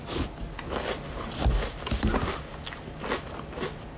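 Mouthful of crunchy cereal being chewed: a string of irregular crunches, the loudest a little under two seconds in.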